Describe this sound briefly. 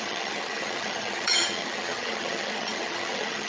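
Steady low room hum while people eat in silence.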